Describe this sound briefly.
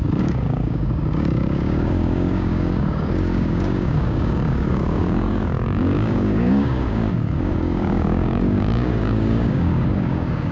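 Dirt bike engine revving hard and shifting through the gears, its pitch climbing and dropping again several times.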